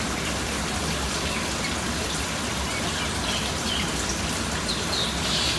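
Steady low background hiss with a faint hum: quiet room tone. A few faint, short high chirps come about three and a half to five and a half seconds in.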